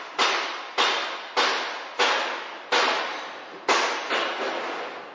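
A run of sharp, ringing hits, about one every half second to second, each dying away before the next; near the end they come quicker and closer together.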